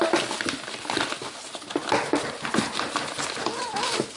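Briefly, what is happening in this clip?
Miniature dachshund puppies scuffling and play-fighting on newspaper in a cardboard box: rustling, crinkling paper and scratching paws.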